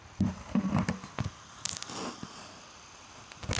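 Knocks and clicks of handling on a wooden shooting bench: a quick run of knocks in the first second and a half, then two sharp clicks, one near the middle and the loudest near the end.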